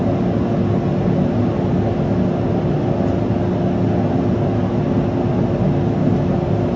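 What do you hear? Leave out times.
Avid CNC router with its dust collection running: a loud, even machine noise with one steady hum-like tone, unchanging throughout.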